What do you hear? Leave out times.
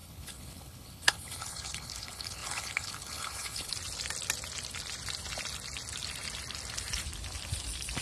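Chicken pieces frying in hot oil in a pan.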